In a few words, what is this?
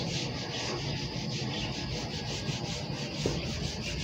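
whiteboard eraser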